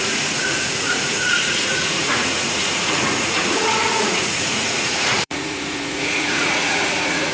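Texpa automatic flat-sheet sewing and folding line running: a steady, loud hiss of machine noise. The sound drops out for an instant about five seconds in and comes back as a steadier hum with a low tone in it.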